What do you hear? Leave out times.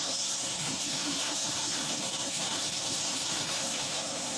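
Electric lawn tractor, converted to a Ryobi 40 V motor driving through a cog belt, running steadily across grass with a steady motor and drive hum.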